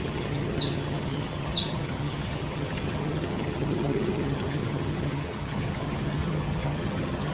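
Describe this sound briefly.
Steady high-pitched drone of insects with a few short, high bird chirps, some in pairs, over a low outdoor rumble.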